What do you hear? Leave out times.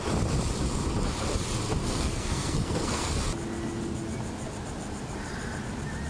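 A rigid inflatable boat with a 40 hp Yamaha four-stroke outboard runs at speed. Wind buffets the microphone and the wake churns loudly.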